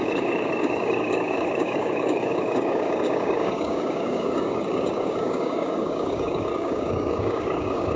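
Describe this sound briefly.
Steady diesel truck engine sound, running evenly without letup.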